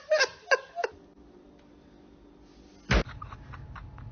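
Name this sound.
laughter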